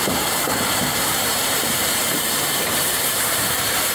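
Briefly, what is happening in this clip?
LNER Peppercorn A1 Pacific steam locomotive 60163 Tornado moving slowly, steam hissing from its open cylinder drain cocks.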